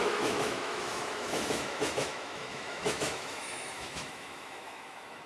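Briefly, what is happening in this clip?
JR 205 series electric train pulling out of a station: the whine of its DC traction motors and gears rises steadily in pitch as it accelerates.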